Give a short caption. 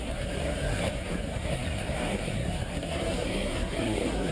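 Jaguar car engine heard from inside the cabin while racing.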